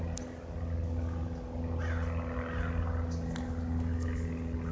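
Single-engine Cessna's piston engine droning overhead, a steady low hum holding the same pitch.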